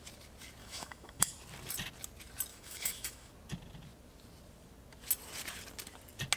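Small metal clicks and scrapes as a forged connecting rod and piston are handled and fitted together at the gudgeon pin, with rustling between the sharpest clicks about a second in and near the end.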